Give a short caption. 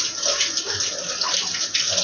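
Tap water running and splashing unevenly as vegetables are washed under it.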